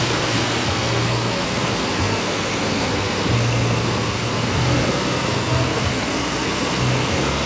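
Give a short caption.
Sea surf washing over shoreline rocks: a steady hiss of moving water.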